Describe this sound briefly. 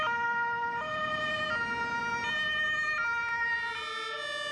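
German fire engines on an emergency run.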